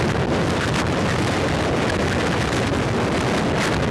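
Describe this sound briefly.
Steady roar of wind buffeting a motorcycle-mounted action camera's microphone at highway speed, with road noise beneath and brief gusty rustles now and then.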